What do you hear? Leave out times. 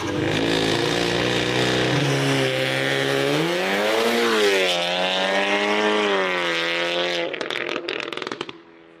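Modified performance cars heard one after another: loud engines and exhausts accelerating hard, revs rising and dropping at each gear change.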